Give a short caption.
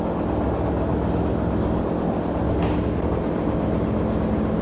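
Steady mechanical hum of milking-parlor machinery, with a few faint clicks and knocks.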